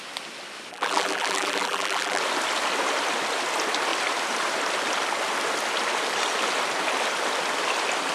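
Shallow rocky mountain creek running over stones: a steady rush of water that comes in suddenly about a second in and holds level.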